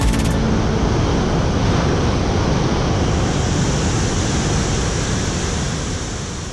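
Murchison Falls on the Nile: white water crashing over the rocks in a loud, steady roar, fading out near the end.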